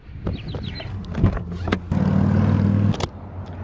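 Motor vehicle sounds: a few sharp clicks, then about a second of steady engine hum that cuts off suddenly.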